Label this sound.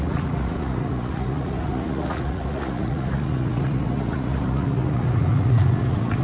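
traffic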